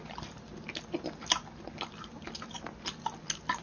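A mouthful of soy-braised chicken (jjimdak) being chewed close to the microphone: a quiet, irregular scatter of small wet clicks and smacks.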